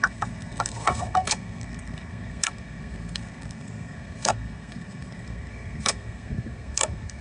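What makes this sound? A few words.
slime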